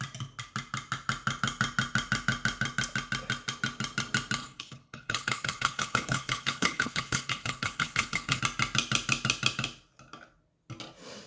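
Metal spoon stirring a soapy, oily liquid briskly in a glass measuring jug, clinking and scraping against the glass about six strokes a second. There is a short break about four and a half seconds in, and the stirring stops about nine and a half seconds in.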